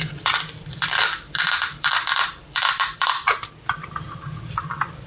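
Velcro tearing as a plastic toy knife pulls the two halves of a toy pear apart: several short, crackly rips over about three seconds.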